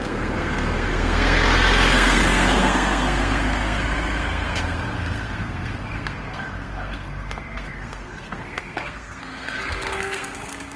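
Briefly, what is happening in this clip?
A road vehicle driving past on the street.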